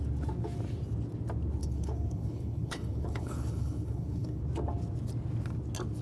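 Scattered light clicks and rattles of a plastic wiring-harness connector being squeezed at its tab and pulled apart by a gloved hand, over a steady low hum.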